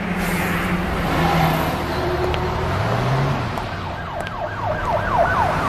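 A steady noisy background with faint low tones. About two-thirds of the way in, a wailing tone starts, sweeping rapidly up and down about three to four times a second like a yelp siren.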